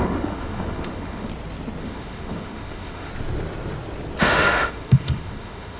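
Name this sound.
rain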